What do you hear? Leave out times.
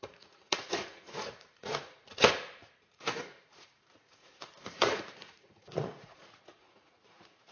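Unpacking a cardboard box.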